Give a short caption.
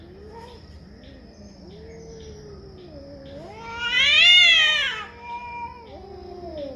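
Domestic cat caterwauling in a territorial standoff.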